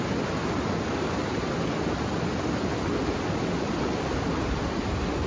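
Steady rushing of a rocky mountain river pouring over boulders and small rapids.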